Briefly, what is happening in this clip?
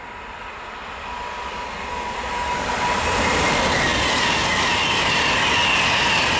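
A train passing.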